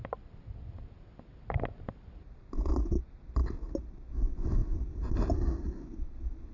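Muffled water movement heard through a submerged action-camera housing: scattered knocks and clicks over a low rumble, louder and more frequent from about two and a half seconds in, as a hand moves a bass in the water.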